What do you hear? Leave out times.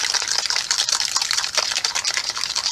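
A spoon clinks and scrapes in a glass jar of xylitol.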